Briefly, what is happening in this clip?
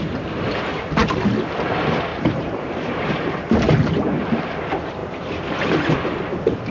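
Wind buffeting the microphone over the sound of water against a boat's hull, with a few short knocks.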